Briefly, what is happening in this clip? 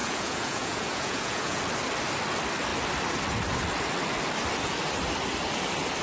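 Whitewater river rapids rushing steadily, a continuous even roar of churning water.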